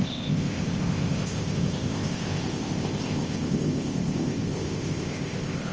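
Steady low engine-like rumble, like a motor vehicle running nearby, holding even throughout.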